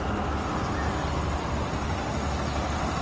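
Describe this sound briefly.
Emergency vehicle siren wailing.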